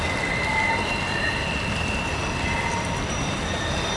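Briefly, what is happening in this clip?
Freight train of double-stack container cars rolling across a steel trestle bridge: a steady low rumble of wheels on rails, with high-pitched squeals from the wheels coming and going.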